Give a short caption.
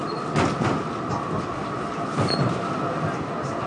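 Tram running along street track, heard from on board: a steady rumble of wheels on rails under a steady high-pitched whine, with a few sharp knocks spread through it.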